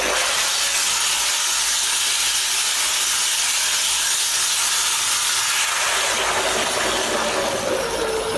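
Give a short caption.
Electric power tool running fully submerged in a bucket of water, its motor whining steadily while the spinning head churns and splashes the water.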